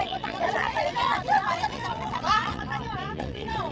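Several people talking over one another, with a steady low rumble underneath.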